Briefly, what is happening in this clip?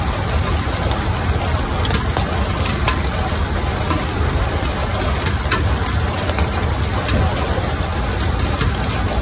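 Steady rain falling on the leaves of a tree, a continuous even hiss with individual drops ticking sharply now and then.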